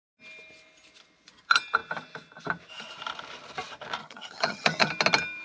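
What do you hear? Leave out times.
Metal clicks and clinks as a Trend carbide blade is fitted to a Ryobi brushless circular saw and the arbor washer and bolt are handled and tightened, with the steel blade ringing briefly after several of the knocks.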